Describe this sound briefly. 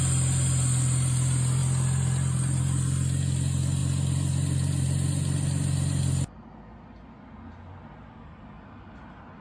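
Toyota 1JZ straight-six engine running steadily at idle, close up in the engine bay.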